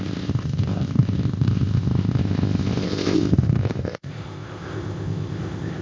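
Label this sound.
dirt bike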